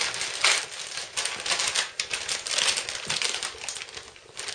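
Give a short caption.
Gift wrapping paper crinkling and tearing as a present is pulled open by hand, in quick, irregular rustles.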